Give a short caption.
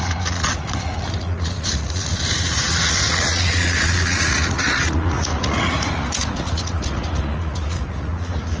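Hands rubbing and pressing glued canvas fabric flat.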